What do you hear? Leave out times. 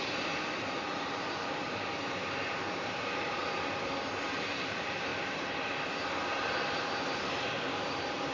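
Boeing 777 freighter's GE90 turbofan engines running at taxi power.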